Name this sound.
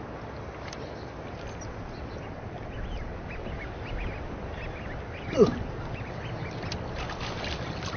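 marsh ambience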